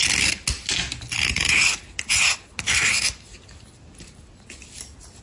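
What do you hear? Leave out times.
A small knife blade scraping the surface of a dry, chalky white bar, shaving off powder in quick rasping strokes. The strokes come in runs broken by a few short pauses.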